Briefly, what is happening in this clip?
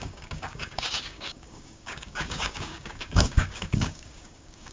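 Pembroke Welsh corgi playing with an inflated balloon: panting and snuffling, with irregular knocks and rubs as the balloon bumps against its nose and the floor, coming in uneven bursts.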